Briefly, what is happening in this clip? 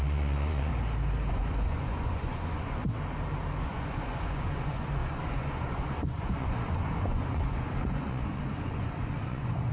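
Steady low engine and road rumble of a car driving slowly, heard from inside the cabin.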